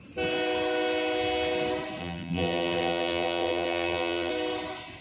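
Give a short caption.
Locomotive air horn sounding two long blasts.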